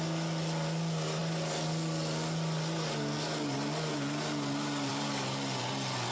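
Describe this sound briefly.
Dodge Ram pickup's engine running hard at high, steady revs while pulling a weight-transfer sled.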